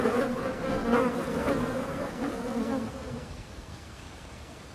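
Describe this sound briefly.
Flying insects buzzing close by.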